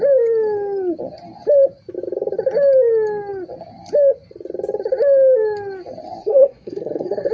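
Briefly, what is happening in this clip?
Puter (ringneck dove) cooing.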